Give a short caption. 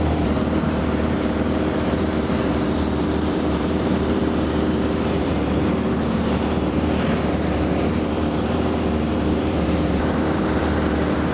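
Small propeller aircraft's engine and propeller droning steadily, heard from inside the cabin in cruising flight: a low rumble with several steady tones over it.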